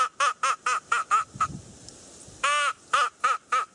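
Loud mallard-style quacking: one long drawn-out quack followed by a quick run of short quacks, about five a second, and then the same pattern again. A dull low knock falls in between, about one and a half seconds in.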